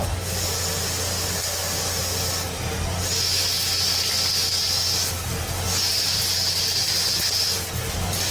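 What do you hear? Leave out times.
CNC lathe turning a metal workpiece.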